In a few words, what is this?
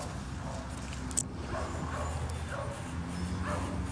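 dog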